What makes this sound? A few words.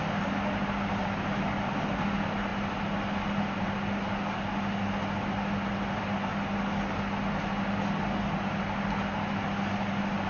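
hum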